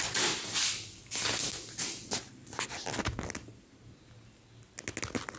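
Footsteps and scuffing on a hard floor with rustles and sharp clicks, a quick run of clicks about four and a half seconds in, over a faint low hum.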